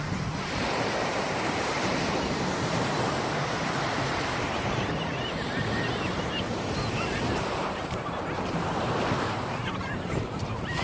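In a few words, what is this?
ocean waves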